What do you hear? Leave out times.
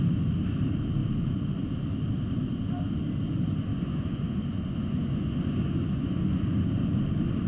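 A steady, high-pitched, pulsing, cricket-like trill over a continuous low rushing noise.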